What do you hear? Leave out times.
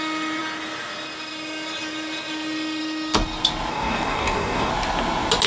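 Makita trim router on a CNC running with a steady hum while it cuts oak.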